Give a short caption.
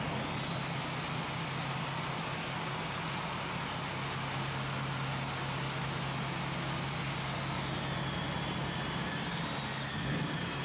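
Ford Super Duty dually's Power Stroke diesel V8 running.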